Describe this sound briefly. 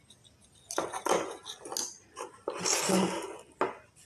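Plastic spoon stirring and scraping inside a small plastic bowl of thin liquid mixture, with irregular clicks and scrapes against the bowl.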